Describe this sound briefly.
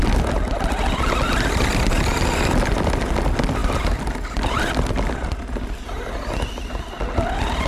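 Redcat Volcano RC truck driving, heard from a camera mounted on it: its motor rising and falling in pitch with the throttle over the rattle of tyres on grass and gravel.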